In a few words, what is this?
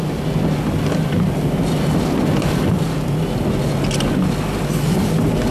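wind and rain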